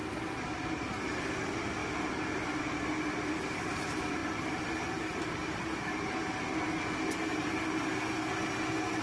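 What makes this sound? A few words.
cattle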